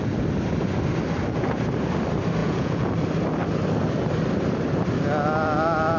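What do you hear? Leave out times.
Wind rushing over the microphone of a moving vehicle, mixed with steady road noise.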